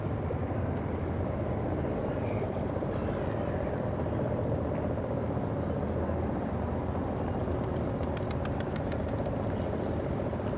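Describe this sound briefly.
An engine's steady low drone running without change.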